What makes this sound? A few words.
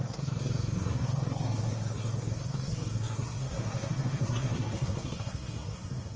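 motor vehicle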